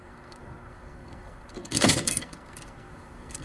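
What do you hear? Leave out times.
Metal clinks and rattles of a TV antenna's mounting bracket being fitted onto the antenna boom, its clamps and wing nuts handled. The clicks are scattered.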